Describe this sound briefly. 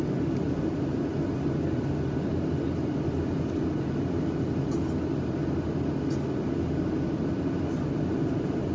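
Steady cabin noise of a Boeing 737-800 climbing, heard from a window seat over the wing: the deep, even drone of its CFM56-7B engines and the rush of air past the fuselage.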